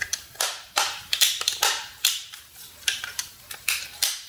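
Spring-loaded plastic safety shutters of a mains socket clicking as a plastic piece is pushed against them and pulled away: about a dozen sharp, irregular clicks.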